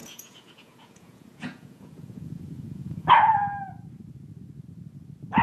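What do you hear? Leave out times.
Shih Tzu puppy giving two short barks.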